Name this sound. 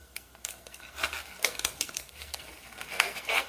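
plastic wrap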